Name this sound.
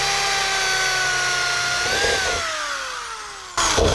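power drill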